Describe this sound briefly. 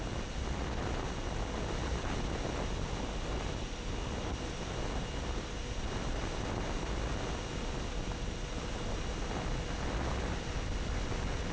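Twin 70 mm electric ducted fans of an RC F-22 model jet in flight, mixed with air rushing past the onboard microphone.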